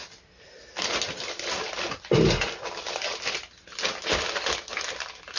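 Clear plastic bags of model-kit parts crinkling as they are handled, with a thump about two seconds in.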